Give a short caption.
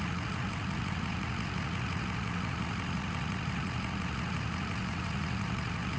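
A Ford pickup truck's engine idling steadily.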